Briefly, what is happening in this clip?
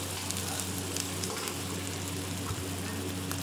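Szechuan mushrooms stir-frying in a wok over a high gas flame: steady sizzling with clicks and scrapes of the ladle against the wok, over the burner's constant low hum.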